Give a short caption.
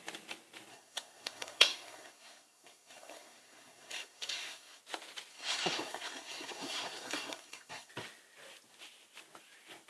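Pencil scratching across paper in intermittent strokes, with rustling of the sheet under the hands and a few light taps.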